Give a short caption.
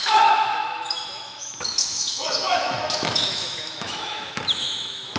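Live basketball play in a gym: a basketball bouncing on the hardwood court as it is dribbled, sneakers squeaking, and players calling out, all echoing in the hall.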